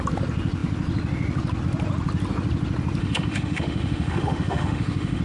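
A small engine running steadily with a fast, even chugging, with two short sharp clicks about three seconds in.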